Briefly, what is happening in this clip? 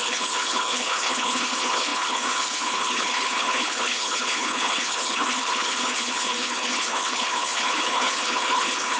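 1600-watt electric blender running flat out, grinding hard dried turmeric into fine powder.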